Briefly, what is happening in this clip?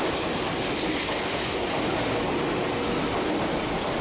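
Tobu Railway Ryomo limited express electric train approaching and passing on curved track.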